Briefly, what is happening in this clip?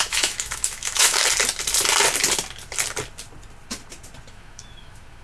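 Trading cards and their packaging crinkling and rustling in the hands.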